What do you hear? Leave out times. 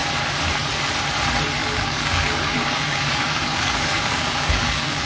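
Shrimp and petai in a yellow spice sauce sizzling steadily in a frying pan, stirred at times with a wooden spatula, over a faint steady hum.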